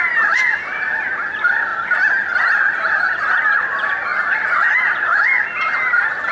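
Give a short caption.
A large flock of currawongs calling to each other: many gliding, overlapping calls at once in a continuous chorus.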